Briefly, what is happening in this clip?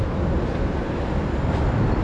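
Road traffic running close by: engines humming steadily.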